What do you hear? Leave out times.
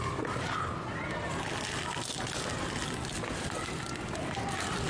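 Hands crumbling a dry, dusty lump of pure cement, which breaks apart with dense crunching and crackling.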